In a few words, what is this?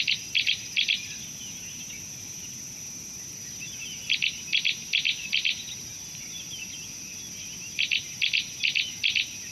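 bird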